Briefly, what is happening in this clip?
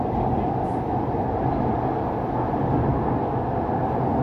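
Inside a moving C751B metro train: steady running noise of wheels on rail with a low motor hum, growing louder and harsher as the train runs into the tunnel.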